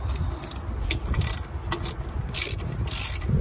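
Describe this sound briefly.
Socket ratchet clicking in short, uneven strokes with metal scraping and handling, as the nut on a new shock absorber's bottom mount is worked on.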